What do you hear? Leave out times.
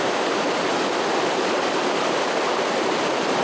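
Shallow rocky stream flowing over stones: a steady, even rush of running water.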